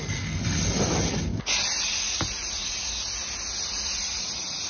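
Aerosol spray can hissing steadily as a coating is sprayed on. It starts abruptly about one and a half seconds in, with a single short click shortly after.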